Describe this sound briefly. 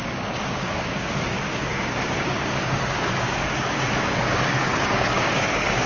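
Running water in a shallow stream and its concrete channel.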